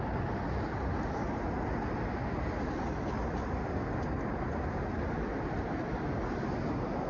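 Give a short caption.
Steady low rumble of a moving vehicle.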